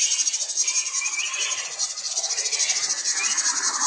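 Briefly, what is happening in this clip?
Steady high-pitched insect chorus, a fast even pulsing trill, with a few short chirps over it.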